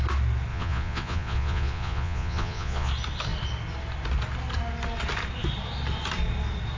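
Typing on a computer keyboard: irregular key clicks over a low, steady hum.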